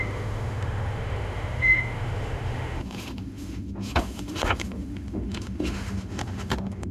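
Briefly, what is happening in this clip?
Steady low hum.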